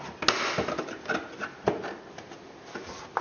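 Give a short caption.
Hard plastic door trim panel being handled and turned over: irregular knocks, clicks and scraping of plastic parts.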